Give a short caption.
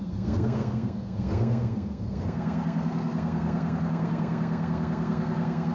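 Detroit Diesel V16 two-stroke diesel engine being revved several times.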